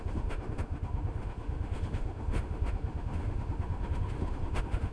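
Royal Enfield motorcycle riding over a rough dirt track: a steady low engine and road rumble with scattered knocks and rattles from the bumps.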